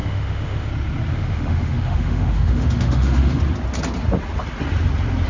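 Truck engine running under load with road noise, heard from the open cargo bed of the moving truck; a sharp knock or rattle about three and a half seconds in.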